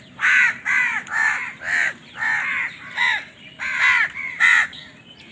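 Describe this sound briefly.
A flock of house crows cawing over food, many loud calls following one another and overlapping, with only brief pauses.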